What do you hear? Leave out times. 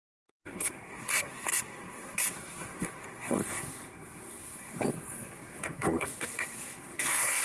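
Bricklaying trowel work: a steel trowel scraping mortar and tapping bricks into place.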